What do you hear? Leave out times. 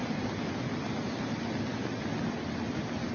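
Swollen river of muddy floodwater rushing and churning in a loud, steady torrent.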